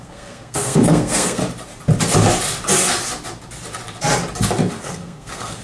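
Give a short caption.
Box cutter slicing through corrugated cardboard along a box's fold lines, a long scratchy rasping broken by short pauses. Later come separate knocks and scrapes as the box and cut flaps are handled.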